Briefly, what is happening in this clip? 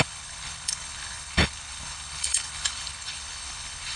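Small metal pliers and wooden matchsticks clicking against an open tin box: a few sharp isolated clicks.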